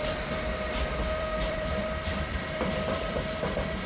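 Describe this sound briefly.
Siemens Vectron electric locomotive hauling a container freight train past, its traction drive giving a steady electric tone that slowly rises in pitch over a low rumble.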